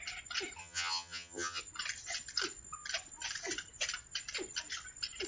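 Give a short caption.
Bittern chicks begging at the nest while being fed.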